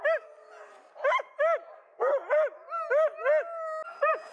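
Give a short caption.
Harnessed sled huskies yipping and barking in quick succession. A couple of drawn-out whines sound between the yips.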